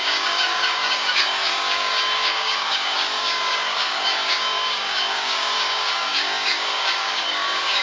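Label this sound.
sheep shears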